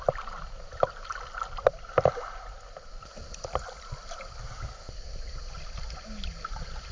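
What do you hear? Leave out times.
Water splashing and lapping at a camera held at the surface while swimming with arm strokes, with many small irregular splashes and drips.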